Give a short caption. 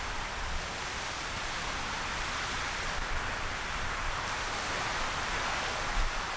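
Riverside Geyser erupting: a steady, loud rushing hiss of the water jet and steam pouring into the river.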